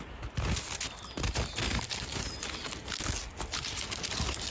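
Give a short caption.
A Shiba Inu tearing and rustling bamboo grass leaves with its mouth while stepping in snow, with a few sharp clicks among the rustling.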